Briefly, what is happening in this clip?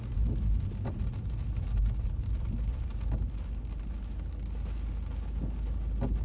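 Inside a car in heavy rain: a steady low rumble of the car, with scattered single taps of raindrops striking the windscreen and roof.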